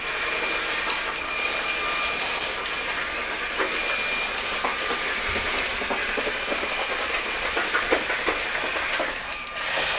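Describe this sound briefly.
LEGO EV3 motors whining as the remote-controlled omni-wheel robot drives across a wooden floor.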